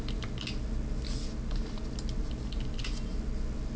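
A few faint, scattered computer keyboard clicks over a steady low hum.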